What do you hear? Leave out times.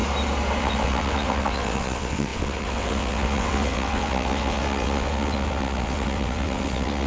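Heavy diesel earthmoving machinery running steadily.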